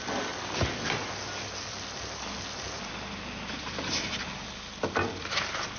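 Oil sizzling steadily in a frying pan as pieces of dough fry, with a few clicks of a fork against the pan about a second in. Near the end there are a few sharper clicks.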